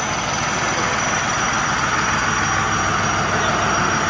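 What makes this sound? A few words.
tractor engine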